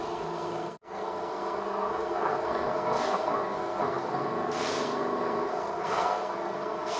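A workshop press running with a steady mechanical drone as its ram pushes a cylinder liner into an engine block. Four short hisses come in the second half, roughly every second and a half, and the sound breaks off briefly about half a second in.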